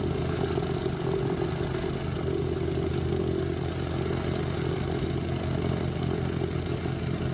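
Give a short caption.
Weber MT CFR 90 vibratory plate compactor running over gravel: its small engine and vibrating base plate give a steady mechanical drone. It grows much louder.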